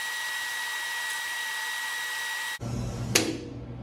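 Hum of an Instron tensile testing machine played back at 16x speed, a hiss with a steady high whine, which cuts off about two and a half seconds in. Half a second later there is a single sharp snap as the paracord rope breaks under load, with the machine's low hum running on.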